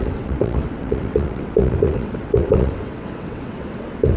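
Marker pen squeaking on a whiteboard as a word is written, a string of short, irregular squeaks, one for each stroke.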